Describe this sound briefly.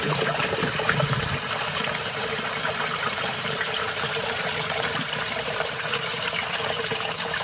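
Electric sump pump running in its pit with a steady low hum over the sound of water.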